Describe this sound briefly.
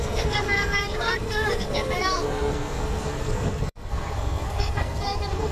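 Passengers' voices talking over the steady low rumble of a moving train carriage.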